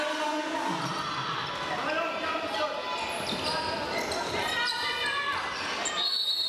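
Handball game sounds in a large hall: the ball bouncing on the court, shoes squeaking on the wooden floor and players calling out. A long, steady whistle sounds about six seconds in.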